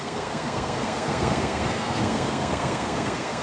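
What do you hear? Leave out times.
Small waves of a calm sea washing ashore.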